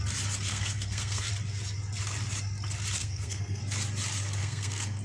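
Crepe paper rustling and crinkling in irregular short spells as fingers pull open the petals of a paper rose, over a steady low hum.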